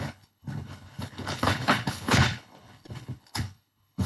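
A delivery box being opened and handled: scraping and rustling with several sharp knocks, the loudest about two seconds in, then two short clicks near the end.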